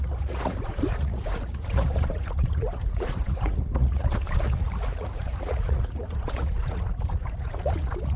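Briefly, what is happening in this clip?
Kayak being paddled on open water: paddle blades splashing and water washing against the hull in an irregular spatter, over a steady low rumble of wind on the microphone.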